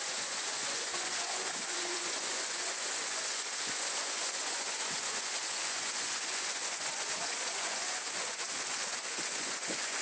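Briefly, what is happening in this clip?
Heavy tropical rain pouring down in a dense, steady hiss as it beats on wet cobbled paving and wooden café tables.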